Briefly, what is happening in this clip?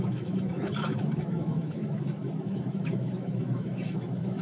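Street ambience: a steady low hum of vehicle traffic with voices of people talking.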